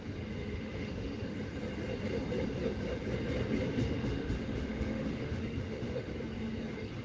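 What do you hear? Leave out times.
A train running on the rails: a steady rumble of wheels on track with a steady low hum from the train, swelling and easing slowly over the half-minute.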